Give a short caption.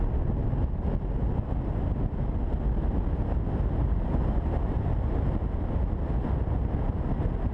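Steady wind rush buffeting the microphone of an open-top convertible cruising at highway speed, mixed with engine and tyre noise.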